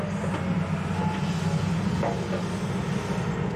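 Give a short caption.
Komatsu hydraulic excavator working under load as it digs a drainage ditch.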